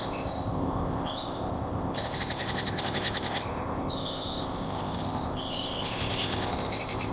Maintenon, France - Great tits
Great tits and blue tits singing early in the morning, in a quiet village.